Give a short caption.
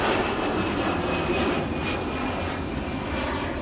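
Airliner's jet engines as it passes.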